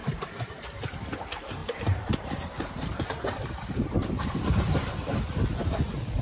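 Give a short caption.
Pool water splashing and sloshing as a golden retriever paddles and is held in the water, with irregular sharp splashes.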